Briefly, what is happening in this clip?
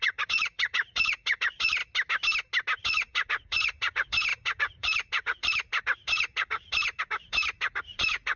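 Grey francolin calling.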